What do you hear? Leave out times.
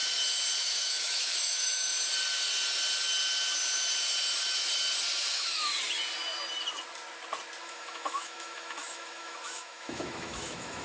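CNC router spindle with a quarter-inch down-shear bit cutting a contour through melamine-faced board, a steady high-pitched whine with cutting noise.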